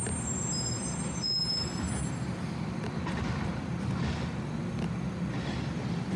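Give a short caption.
Garbage truck's diesel engine running at a distance, a steady low rumble, with a few faint knocks.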